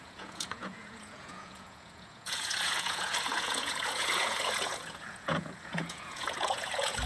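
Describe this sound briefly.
Water splashing and sloshing in a bowl as hands rub and wash freshly cleaned eels.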